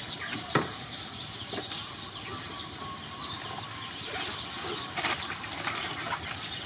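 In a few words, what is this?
monkey handling food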